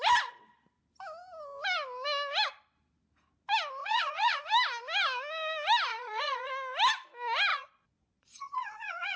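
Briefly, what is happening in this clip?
A tricolour Cavalier King Charles spaniel whining and moaning in long, wavering calls that rise and fall like talking, broken into several bouts with short pauses.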